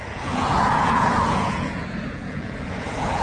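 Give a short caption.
Jet airliner engines rumbling.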